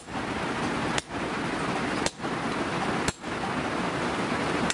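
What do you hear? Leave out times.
Hand-hammer blows on red-hot leaf-spring steel on a post anvil, forging the axe head's eye round.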